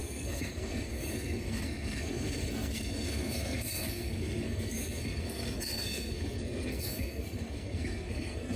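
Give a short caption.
Indian Railways LHB passenger coaches running past at speed: a steady rumble of wheels on rails.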